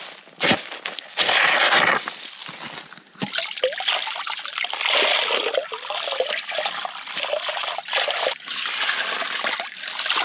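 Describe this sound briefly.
A shovel scraping and scooping through gravel and water in a shallow, stone-lined spring channel, the water splashing and sloshing, with many sharp knocks of stone and metal.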